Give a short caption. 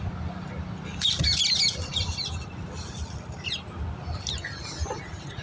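Small birds chirping.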